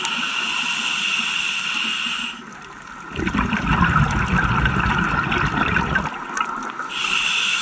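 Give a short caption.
Scuba diver breathing through a regulator underwater.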